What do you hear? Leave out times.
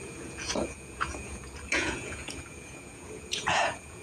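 A person eating fried instant noodles close to the microphone: wet chewing and sticky mouth clicks, with a few noisy slurps of noodles.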